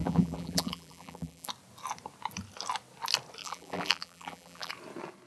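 Someone chewing close to the microphone: a run of irregular short wet clicks and smacks. A low muffled sound comes in the first second, and everything cuts off abruptly near the end.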